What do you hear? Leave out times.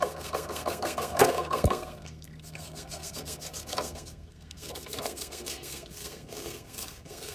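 Cleaning a small charcoal grill.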